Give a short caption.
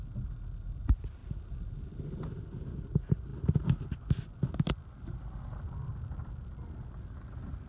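Steady low rumble of an idling vehicle, with scattered sharp clicks and knocks.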